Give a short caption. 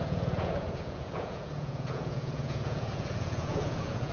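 A steady low rumble with faint, indistinct voices over it.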